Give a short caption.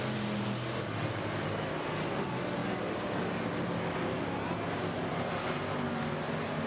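Several dirt-track race cars running laps together, their engines droning steadily, rising and falling a little as the field goes around.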